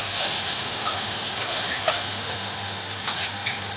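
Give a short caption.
Minced-meat shami kababs shallow-frying in a little oil in a frying pan: a steady sizzle with occasional sharp pops.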